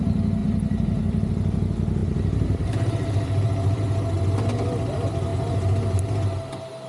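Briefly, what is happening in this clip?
KTM adventure motorcycle engines idling and ticking over at walking pace, a steady pulsing low engine note.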